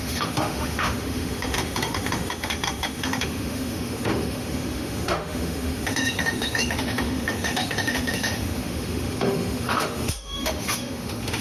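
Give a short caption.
Metal spatulas clattering and scraping on a flat-top griddle, sharp taps coming in quick runs with a metallic ring, over food sizzling on the hot plate and a steady low hum.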